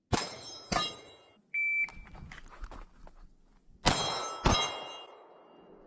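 Two pistol shots about half a second apart, then a shot timer's single high beep, then two more pistol shots about half a second apart, near the end. Each pair is followed by ringing, as of bullets striking steel target plates.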